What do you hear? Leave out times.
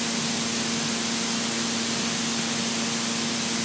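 Steady cockpit noise of a Robin DR400 in cruise: an even static-like hiss with a faint constant drone from the engine and propeller underneath.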